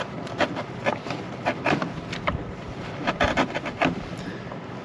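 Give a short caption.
A small knife whittling a wooden stick.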